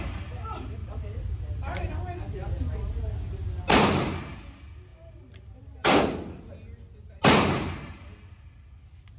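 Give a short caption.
Revolver shots in an indoor range: about eleven single reports, each with a short ringing echo off the walls.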